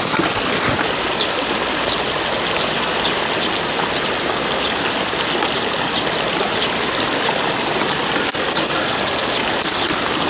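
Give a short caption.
River water running steadily over a shallow riffle, a continuous rushing hiss.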